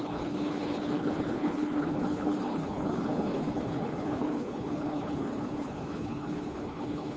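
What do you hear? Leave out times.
Jet engines of a McDonnell Douglas MD-11F freighter running on its takeoff roll.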